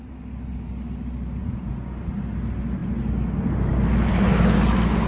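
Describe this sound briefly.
A road vehicle passing.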